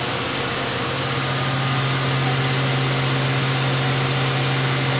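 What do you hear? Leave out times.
CNC mill running a light test pass with an end mill around the top of a Toyota G16E three-cylinder block, tracing the outer edge of the coolant jacket: steady machine noise with a high spindle whine and a low hum.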